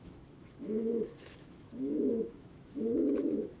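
Domestic pigeon cooing: three low coos about a second apart, each lasting around half a second to a second.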